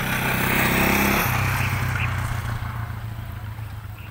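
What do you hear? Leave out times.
A motor vehicle passes by.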